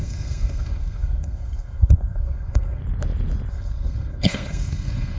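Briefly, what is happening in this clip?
Aerial fireworks going off.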